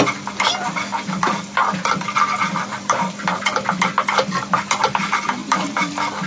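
Wooden spatula stirring onions sautéing in oil in a metal pot, with irregular scrapes and taps against the pot over a light sizzle.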